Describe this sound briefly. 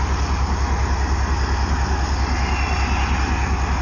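Diesel locomotive engine idling at a station platform: a steady, low, evenly pulsing throb.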